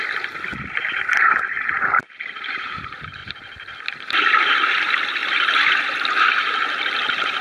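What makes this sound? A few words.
water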